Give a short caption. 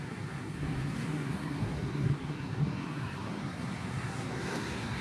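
Steady road traffic noise with women's voices talking close by.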